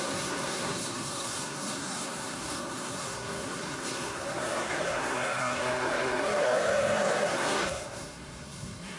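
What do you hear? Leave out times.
Fully automatic vacuum packing machine running: steady mechanical noise with a low hum.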